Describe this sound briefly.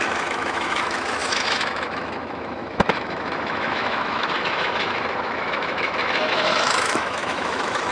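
An engine idling steadily.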